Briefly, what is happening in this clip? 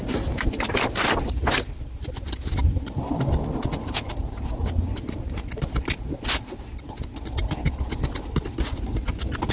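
Scissors snipping through quilted towel fabric along the edge of a bath mat, with many short sharp clicks, plus cloth rustling and bumps from handling the fabric on the table.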